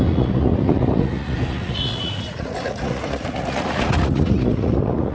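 Road traffic: a motor vehicle running past with a steady low rumble, and a stretch of rattling about three and a half seconds in.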